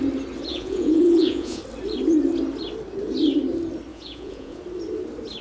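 Pigeons cooing in a run of low coos, about one phrase a second, with small birds chirping high over them.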